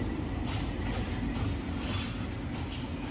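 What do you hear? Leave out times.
Moving passenger train heard from inside the coach: a steady low rumble of wheels on the track.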